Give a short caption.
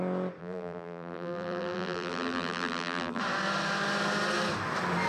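Rally cars at full throttle on a tarmac stage, one after another, beginning with a Citroën AX. The engines rev hard, climb in pitch through each gear and drop sharply at each gear change or lift for a corner.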